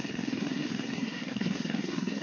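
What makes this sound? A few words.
engine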